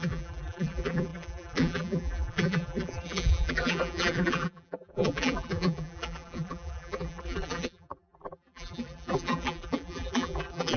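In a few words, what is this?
hand tools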